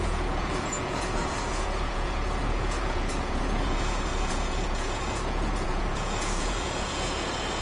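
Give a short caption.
Caterpillar 3406 inline-six diesel in a 1994 Ford L9000 truck running steadily while the truck drives.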